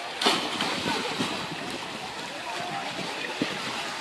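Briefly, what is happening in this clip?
Outdoor swimming-pool ambience: background voices of young people talking and calling out.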